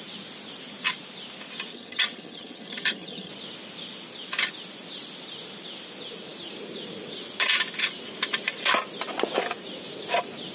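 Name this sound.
ferro rod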